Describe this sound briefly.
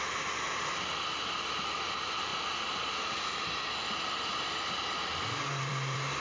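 Steady, even hiss of background noise.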